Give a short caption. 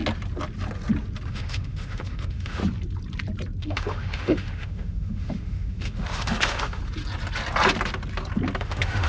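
Water and wind noise around a small open boat: a steady low rumble.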